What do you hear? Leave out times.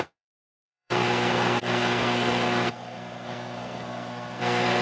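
Areca nut husk (supari chilka) grinding machine running steadily while husks are fed into it: a constant mechanical hum and whine with a rushing hiss.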